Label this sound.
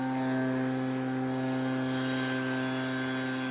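engine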